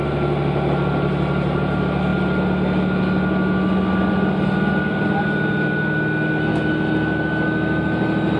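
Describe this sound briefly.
Diesel railcar running, heard from inside the passenger cabin with a steady engine drone.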